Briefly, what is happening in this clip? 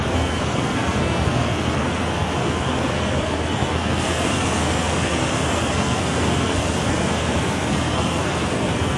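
Steady rushing noise of a fast-flowing river, running evenly throughout.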